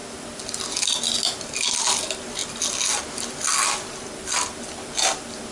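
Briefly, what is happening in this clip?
Close-up crunchy chewing of crispy fried chicken: irregular crisp bites and crunches.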